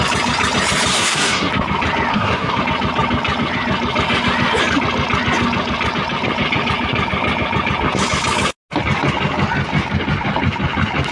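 Old diesel engine driving a tube-well drilling rig, running steadily with a fast, even chugging beat. The sound drops out for an instant about eight and a half seconds in.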